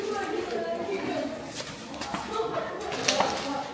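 Indistinct voices of people talking nearby in a reverberant stone room, with a few light taps that may be footsteps on the floor.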